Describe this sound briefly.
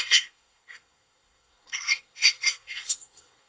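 Small metal tape-dispenser parts (shafts, a little gear, a steel plate) clinking and clicking against each other as they are handled, in three short clusters.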